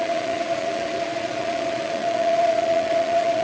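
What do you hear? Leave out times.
A steady, unchanging tone with a fainter lower tone beneath it, over a soft even hiss of room noise.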